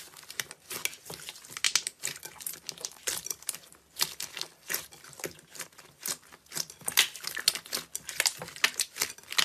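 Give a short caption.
Hands kneading and pressing slime: irregular sticky crackles, clicks and squelches.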